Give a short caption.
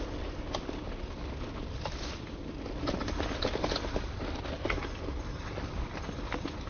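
Mountain bike rolling along a dirt trail: tyres running over packed earth and the bike rattling and clicking over bumps, with a steady low rumble.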